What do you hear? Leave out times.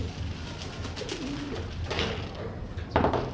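Domestic pigeons cooing in their loft, with water splashing from a dipper onto the floor and scattered knocks of cage trays being handled.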